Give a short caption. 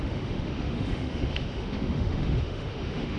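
Wind buffeting the microphone, a steady low rumble with a few faint ticks.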